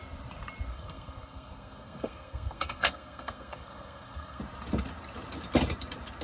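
Scattered clicks and clinks of metal tools and engine parts being handled on a workbench, a few sharp ones about three seconds in and a cluster near the end, over a low steady hum.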